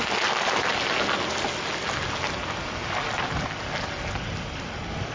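Rumble and hiss of a distant explosion. It is loudest about half a second in, then slowly dies away.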